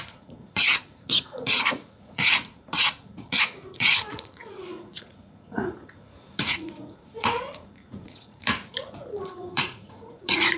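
A spoon scraping across a plate of rice and curry while eating: about a dozen short, sharp scrapes, one or two a second, with a pause in the middle.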